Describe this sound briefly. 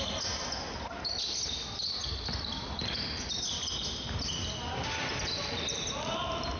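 Basketball dribbled and bouncing on a hardwood court, with players' voices calling out, echoing in a large sports hall.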